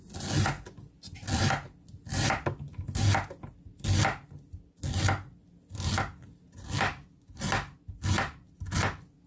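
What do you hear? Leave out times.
Chef's knife slicing peeled ginger root on a wooden cutting board.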